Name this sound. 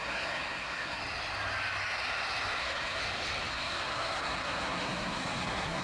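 jet engine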